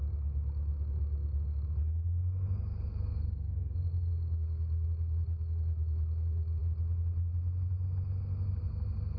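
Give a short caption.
Farm tractor's diesel engine running steadily under way, heard close up from a camera mounted on the tractor, with a thin steady high whine above the low drone.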